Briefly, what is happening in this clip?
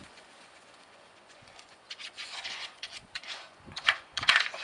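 Nina Ottosson Dog Turbo wooden puzzle toy knocking and scraping as a dog paws and noses its sliding wooden discs.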